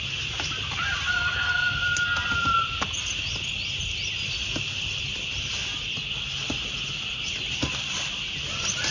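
A rooster crowing twice, faintly: one long call about half a second in and another near the end, over a steady high hiss, with a few soft clicks from plants being handled.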